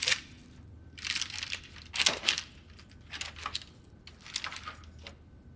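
Knife sawing through the crisp puff-pastry crust of a beef Wellington: a series of short crackling crunches about a second apart.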